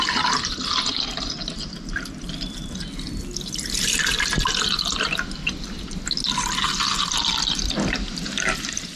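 Solkadhi, a kokum and coconut-milk drink, being poured into steel tumblers, splashing and trickling in about three pours, with a small knock about halfway through.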